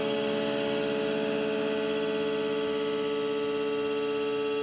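Electric guitar played loud, one struck sound held ringing steadily for about five seconds, then a new one struck and held.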